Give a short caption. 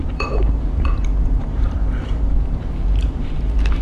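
A person biting and chewing crispy bánh khọt, small pan-fried Vietnamese rice-flour cakes with a meat filling. The mouth is close to the microphone, and irregular short crunches and mouth clicks come throughout.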